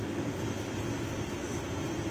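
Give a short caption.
Steady low rumbling background noise, with faint soft scratching and tapping of a small paintbrush working oil paint on a canvas.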